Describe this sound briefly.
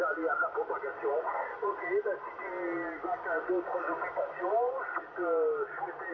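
A distant station's voice received in upper sideband on a Yaesu FT-450 transceiver on the 27 MHz CB band: a narrow-band radio voice over steady hiss.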